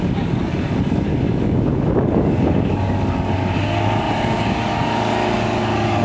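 Boat engine running with a steady low hum; its pitched drone comes through more clearly about two and a half seconds in.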